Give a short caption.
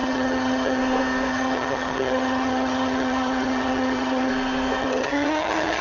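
Electric stand mixer's motor whining steadily as its beaters whip a gelatin-based diet whipped topping that has been thinned with a little extra water.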